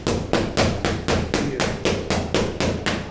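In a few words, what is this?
impacts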